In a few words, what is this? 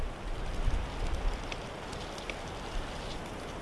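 ambient noise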